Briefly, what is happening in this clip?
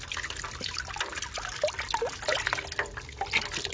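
Water trickling, pouring and dripping in irregular spells, with small clicks and knocks throughout.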